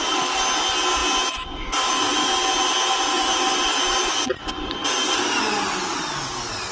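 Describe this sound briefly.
Electric kitchen mixer grinder: a few clicks and knocks as the jar is set in place.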